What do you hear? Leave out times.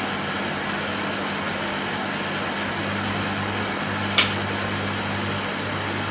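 Soldering fume extractor fan running steadily: a continuous whirring hiss over a low steady hum.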